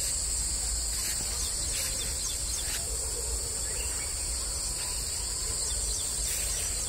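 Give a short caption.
Steady chorus of insects, a continuous high trill held at two pitches, over a low rumble.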